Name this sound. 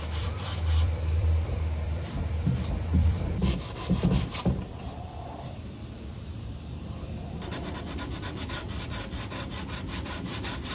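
hand sanding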